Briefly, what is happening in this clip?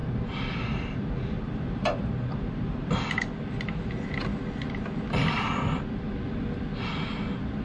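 Clicks and a sharp knock from the tailstock and chuck of a small metal lathe being handled and set against a cue tip, with a few short noisy bursts, over a steady low hum.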